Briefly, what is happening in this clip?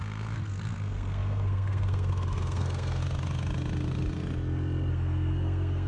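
Four-wheeler (ATV) engine running under way.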